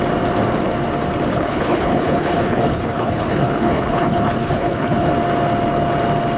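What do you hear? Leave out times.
Detroit Diesel Series 60 inline-six diesel of an MCI D4500 coach idling steadily, with a steady high whine held over the engine note.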